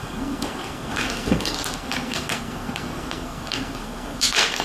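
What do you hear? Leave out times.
Small plastic toy figurines being handled: irregular crackling and clicks in clusters.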